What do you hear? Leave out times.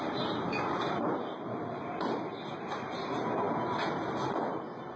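Hammer blows on a brick wall being knocked down: about five sharp knocks at uneven intervals, two of them in quick succession.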